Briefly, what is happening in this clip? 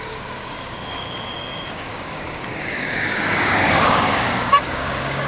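Road vehicle noise.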